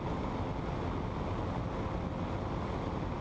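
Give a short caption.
Powered hang glider trike in flight.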